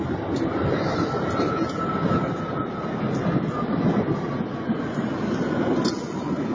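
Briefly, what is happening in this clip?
Metro train pulling into an underground station: a loud, steady rumble of wheels on rail, with faint whining tones that slowly fall in pitch as it slows.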